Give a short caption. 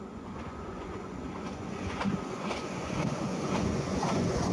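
Newag Impuls II electric multiple unit approaching along the line.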